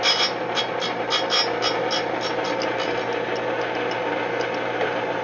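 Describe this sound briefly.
Delta Rockwell surface grinder running with a steady motor and wheel hum, its wheel grinding a small metal part in passes that add a rapid rasping grind.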